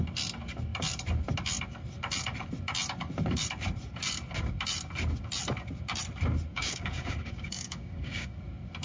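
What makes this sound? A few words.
ratchet wrench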